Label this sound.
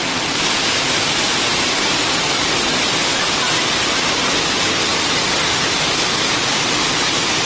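noise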